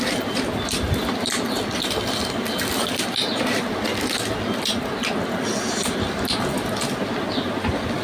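Two people chewing and eating puri and curry by hand, close to the microphone: irregular wet mouth clicks and smacks over a steady low hum.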